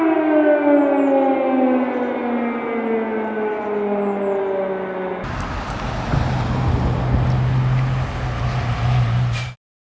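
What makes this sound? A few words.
air-raid siren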